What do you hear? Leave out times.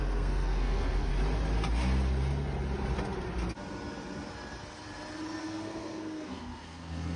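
Massey Ferguson 1200's Perkins A6.354 six-cylinder diesel engine running under way, heard from inside the cab.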